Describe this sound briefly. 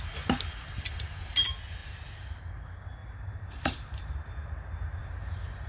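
Steel Smith & Wesson throwing knives striking a tree trunk.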